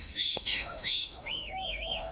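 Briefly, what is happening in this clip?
Caged jalak sutra (jalak kapas) starling singing: a string of sharp chirps.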